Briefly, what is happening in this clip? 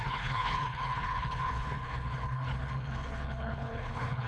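Volvo 855 race car's inline five-cylinder engine, heard inside the cabin, running hard at racing speed, its pitch rising and falling with throttle and gear changes.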